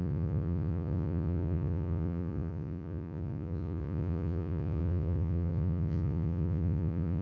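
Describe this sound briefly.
Engine and road noise of a moving vehicle heard from inside its cab: a steady low hum that swells and eases several times.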